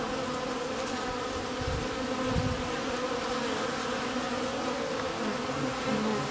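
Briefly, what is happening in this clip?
Steady buzzing hum of many honeybees at a hive entrance, wings droning together at a constant pitch.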